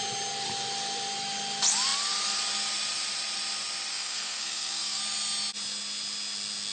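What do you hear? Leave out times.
Angle grinder grinding down a steel fuel-injector hold-down bolt that is spun in a cordless drill's chuck. Two motors run together with a steady grinding hiss.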